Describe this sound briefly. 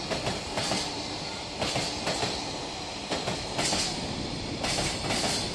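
Container freight train hauled by a JR Freight EF210 electric locomotive passing at speed: a steady rumble of steel wheels on the rails, with repeated sharp clicks as the wagons' wheelsets run over rail joints.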